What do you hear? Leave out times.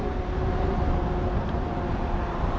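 The 12 kW hub motor of a 72-volt enduro-style e-bike whines steadily at speed, over a low rumble of wind on the microphone.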